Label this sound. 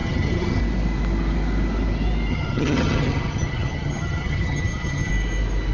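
tear gas launcher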